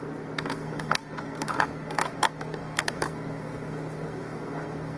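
Irregular clicking and tapping on a computer keyboard and mouse for about three seconds, then stopping, over a steady low hum.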